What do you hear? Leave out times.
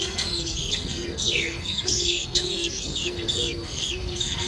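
Blackbird nestlings begging: rapid, high-pitched chirping without pause, with a few louder calls that slide downward.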